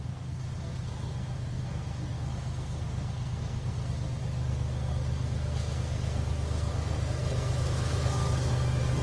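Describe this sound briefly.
The GE diesel engine of CSX ES44AH 857, a mid-train DPU locomotive on a coal train, runs with a steady low hum that grows louder as the unit approaches and draws alongside. Under it is the rolling rumble of coal hopper cars passing.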